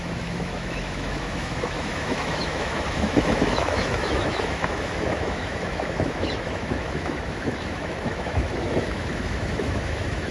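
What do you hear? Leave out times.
Off-road SUV engine running under load while the tyres churn and splash through wet mud and water, with wind on the microphone.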